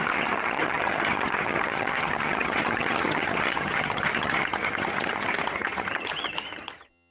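Audience applauding, a dense patter of many hands clapping that fades out about six and a half seconds in.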